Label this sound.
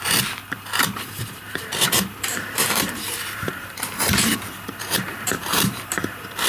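wood chisel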